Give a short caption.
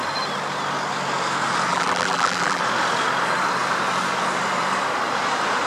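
Airbus A340 airliner's four jet engines on final approach with the gear down: a steady rush of jet noise with a faint low hum, slowly growing louder as the aircraft nears.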